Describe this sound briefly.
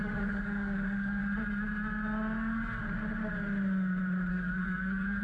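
KZ shifter kart's 125cc single-cylinder two-stroke engine running hard at race speed, heard from on board.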